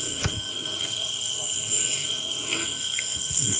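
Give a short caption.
Steady high-pitched chorus of night insects such as crickets.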